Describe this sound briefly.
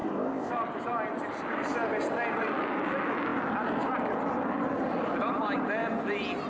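Saab JAS 39C Gripen's single Volvo RM12 turbofan at full power, taking off and climbing away.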